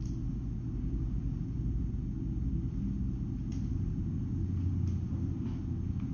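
Steady low rumble of room background noise, with a few faint, soft ticks over it.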